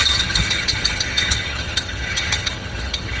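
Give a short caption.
1961 Hall T-bar's hanger rattling and ticking as it pulls a skier uphill, with skis hissing on groomed snow.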